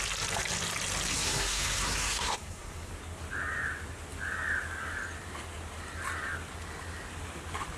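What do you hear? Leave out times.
Boiled eggs frying in hot oil with turmeric and red chilli powder in a black iron kadai, a crackling sizzle.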